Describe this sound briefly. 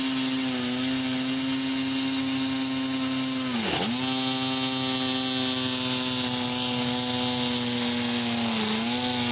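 Homemade mini grass cutter's 2200 kV drone brushless motor running at high speed with a steady whine. Its pitch sags briefly as the spinning cutter bites into grass.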